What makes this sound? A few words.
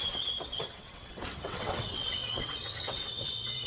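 train wheels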